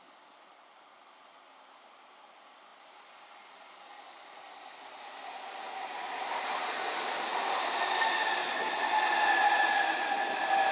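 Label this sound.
train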